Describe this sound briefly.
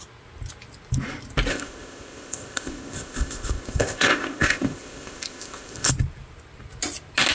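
Hands handling painter's tape and small strips on a tape-wrapped pistol: scattered light clicks, taps and rubbing.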